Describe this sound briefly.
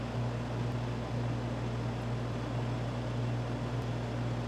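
A machine's steady low electric hum over a light hiss, holding one even level and pitch throughout.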